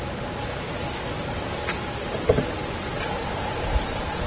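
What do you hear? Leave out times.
Steady insect chorus of the rainforest, a continuous high-pitched buzz.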